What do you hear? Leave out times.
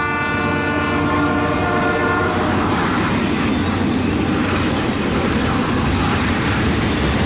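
Union Pacific diesel locomotive's air horn sounding long multi-note blasts as the intermodal train comes up.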